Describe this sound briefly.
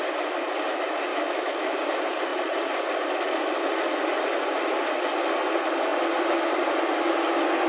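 New Holland combine harvester cutting rice.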